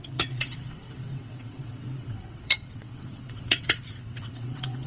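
Metal serving spoon scraping and clinking against a platter and small ceramic bowls as food is dished out: about five sharp clinks, the sharpest about two and a half seconds in, over a steady low hum.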